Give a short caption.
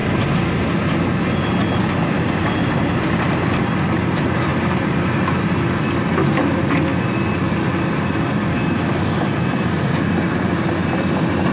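Diesel engine of a large Sumitomo SH350 hydraulic excavator running steadily under work, with scattered metallic clanks and brief squeaks from the machine as it moves.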